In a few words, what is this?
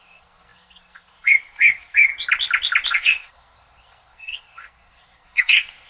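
bird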